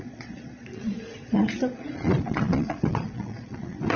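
A wooden rolling pin is rolled over dough laid on a plastic ravioli mould, pressing it through along the mould's ridges to cut the ravioli, with a few soft knocks past the middle. A low voice is heard briefly.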